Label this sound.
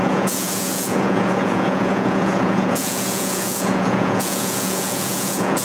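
spray gun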